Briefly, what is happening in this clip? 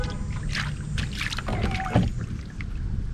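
Small waves slapping against a fishing boat's hull, over a low steady rumble, with scattered small clicks and knocks from gear on the deck.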